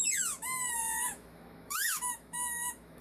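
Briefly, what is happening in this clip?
Squeaky dog toy squeezed by hand over and over: a few long, high squeals that rise and fall in pitch.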